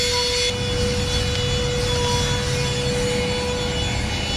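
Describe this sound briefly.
Cordless handheld vacuum cleaner running with a steady high whine as its nozzle is drawn over a tent floor.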